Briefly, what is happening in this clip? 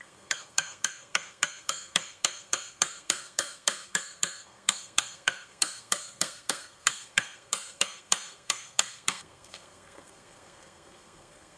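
Rapid, evenly spaced metallic clicks or taps from hand tools on the pump's metal casing during reassembly.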